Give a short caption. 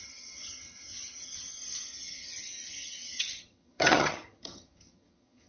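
Electric hair clippers buzzing as they cut beard and neck hair.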